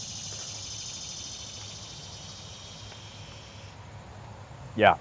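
Steady, high-pitched chorus of insects chirring, which cuts off suddenly about three-quarters of the way through.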